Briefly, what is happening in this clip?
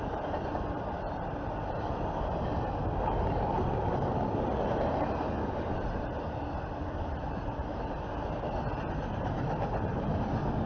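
Intermodal freight train's well cars rolling past close by at speed: a loud, steady rush of steel wheels on rail.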